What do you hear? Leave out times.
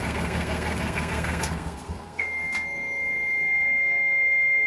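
Yanmar marine diesel engine running steadily.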